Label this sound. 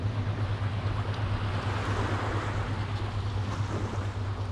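ocean waves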